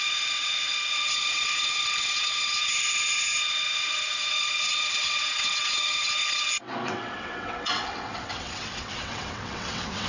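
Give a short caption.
Drill press running with a steady high-pitched whine while a Forstner bit bores overlapping holes to clear out a mortise in a wooden workbench leg.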